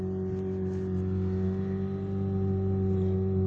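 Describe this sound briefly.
Outboard motor of a small fishing boat running at a steady, constant speed.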